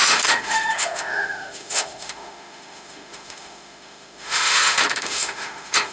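A steel ruler clatters down onto a sheet of painted galvanized steel, then scrapes and clicks on the metal as it is slid into a new position about four and a half seconds in. Faint bird calls come in between.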